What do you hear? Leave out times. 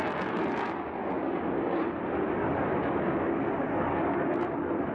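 The twin Eurojet EJ200 turbofans of a Eurofighter EF-2000 Typhoon climbing away in afterburner after takeoff.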